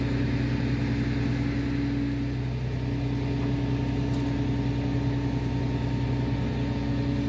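An engine idling steadily at a constant speed, a low, even hum that does not rise or fall.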